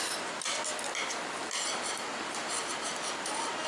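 Metal knitting needles clicking against each other as stitches are worked: a few sharp clicks in the first two seconds, then lighter ticks, over a steady hiss.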